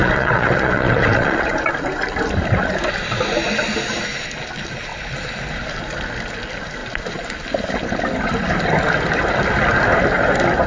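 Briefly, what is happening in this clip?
Scuba diver breathing through a regulator.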